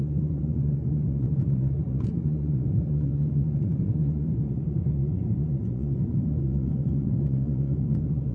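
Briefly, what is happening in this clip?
Steady low rumble of an airliner's jet engines heard inside the cabin while the aircraft rolls on the ground.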